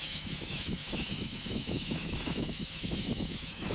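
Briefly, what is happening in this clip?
Steam cleaner wand hissing steadily as it jets steam onto a fabric car seat cover to flatten its wrinkles, with an uneven low rumble underneath.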